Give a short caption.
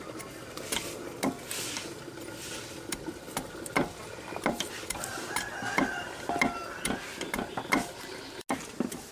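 Knife blade tapping on a wooden chopping block as vegetables are sliced by hand.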